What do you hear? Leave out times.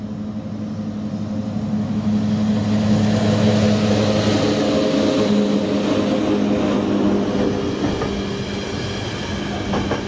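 EU07 electric locomotive approaching and passing at the head of a container freight train.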